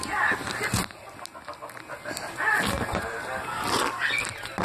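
Glossy slime being squeezed and kneaded by hand, with wet squelching and several sharp clicking pops as air pockets burst.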